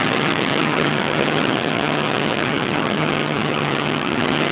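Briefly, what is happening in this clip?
Water gushing hard out of the large discharge pipes of motor pumps and churning into a canal, a loud, steady rushing: the pumps are draining a rice field flooded by rain.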